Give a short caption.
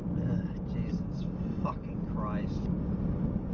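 Truck engine and road noise heard from inside the cab while cruising, a steady low drone.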